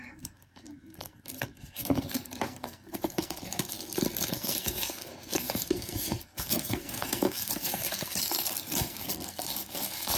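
Clear plastic shrink wrap being torn and peeled off a cardboard trading-card box, crinkling with many irregular sharp crackles.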